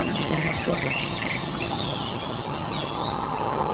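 Steady high-pitched drone of insects, with small birds chirping faintly in the background: woodland ambience.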